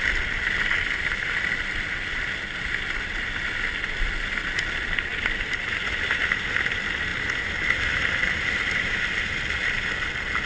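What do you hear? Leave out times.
Orbea Occam mountain bike rolling over a dirt and gravel track: a steady rolling noise of tyres and bike, with sharp knocks here and there from stones and the bike rattling. The noise slowly grows louder.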